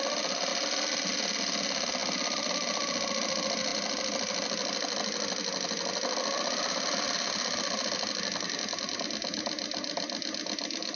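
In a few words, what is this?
model engine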